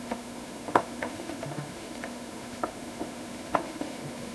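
Metal tweezers working a small plastic fan connector loose from a graphics card's circuit board: a few faint, irregular clicks as the connector is wiggled.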